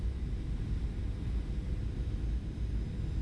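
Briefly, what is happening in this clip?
Steady cabin noise of a Boeing 737-800 descending on approach, heard from a window seat beside the wing: a deep, even rumble of the CFM56 engines and airflow, with a faint steady hum running through it.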